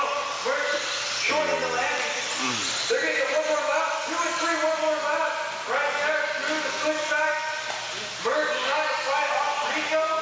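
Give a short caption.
Electric 1/10-scale 2WD RC buggies racing on an indoor dirt track, their motor whine and tyre hiss running steadily under indistinct talk.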